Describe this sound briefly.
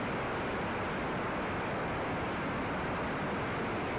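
Model T-28 airplane's motor and propeller at high power during takeoff and climb, heard close up from under the fuselage.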